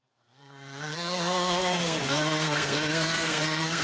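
Raminator RC monster truck driving, its motor running with a loud, steady buzz that fades in about half a second in and whose pitch steps up and down several times with the throttle.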